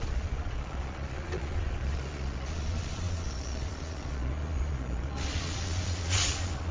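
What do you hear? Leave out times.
Steady low rumble of road traffic with buses passing.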